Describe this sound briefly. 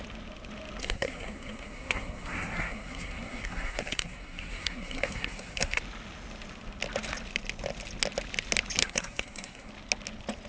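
Mountain bike descending a rough, rocky dirt singletrack: dense rattling, clicking and knocking of the bike over stones and bumps, over tyre crunch on the dirt and a constant rumble of wind on the microphone.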